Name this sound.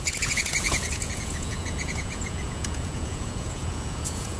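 car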